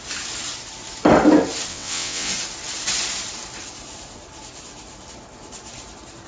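A glass olive-oil bottle set down on a granite countertop with one sharp knock about a second in, followed by a few soft rattles and patters as salt is shaken from a round canister onto fish fillets.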